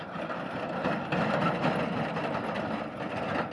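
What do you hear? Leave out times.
Sonalika DI 750 diesel tractor engine running as the tractor pulls a trolley past.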